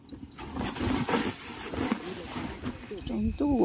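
Threshed rice grain rustling as it is scooped with a metal bowl and tipped into a woven plastic sack, with voices. Near the end a faint steady insect chirping starts and a loud drawn-out voice dips in pitch and then holds level.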